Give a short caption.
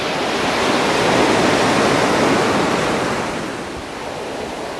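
Small sea waves breaking and washing up a sandy beach.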